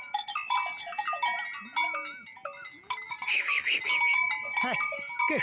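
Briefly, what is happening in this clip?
Metal bells on a herd of goats clanking and ringing as the animals jostle in a pen, with goats bleating.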